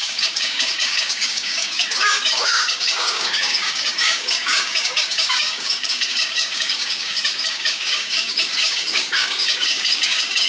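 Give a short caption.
Birds at a heron nesting colony calling in a dense, rapid clicking chatter.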